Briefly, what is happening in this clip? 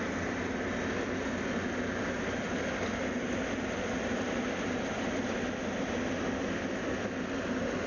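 Yanmar YH850 rice combine harvester running steadily under load as it cuts and threshes: a loud, even mix of diesel engine and the churn of its header and threshing machinery.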